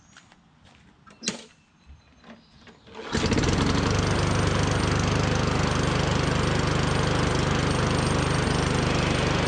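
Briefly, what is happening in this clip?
Toro Recycler push mower's small gas engine starting after a few faint knocks.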